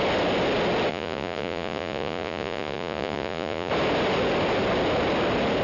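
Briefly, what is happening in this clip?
Loud, steady wind noise rushing over a camera mounted on a Kawasaki ZX-10R sportbike travelling fast, with the motorcycle's engine under it and no distinct engine note.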